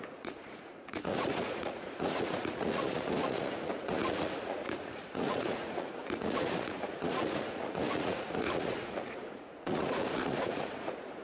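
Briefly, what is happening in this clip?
Zena Kracherblitz firework battery firing shot after shot, each shot bursting into a cluster of rapid crackling pops.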